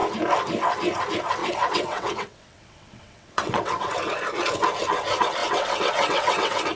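A spoon scraping against a cooking pan in quick, rhythmic stirring strokes, in two spells of about three seconds with a short pause between. A sharp knock comes near the end.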